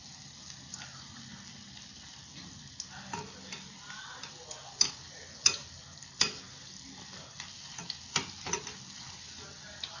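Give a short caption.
Carrot bolinho de chuva dough balls deep-frying in hot oil with a steady sizzle. Scattered sharp clinks and taps come from a wire skimmer against the enamel pot and a spoon against the batter bowl as the balls are turned and scooped.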